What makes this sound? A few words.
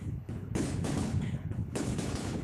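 punches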